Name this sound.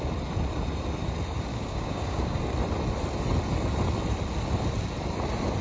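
road traffic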